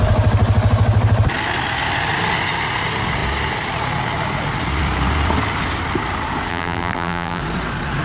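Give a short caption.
Motorcycle engine running at low speed in a low gear over a rough, rocky mud track, with a few knocks from the bike on the stones.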